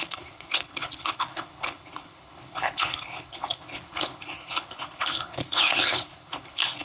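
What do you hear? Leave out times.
Close-miked eating of cold noodles with shredded cucumber.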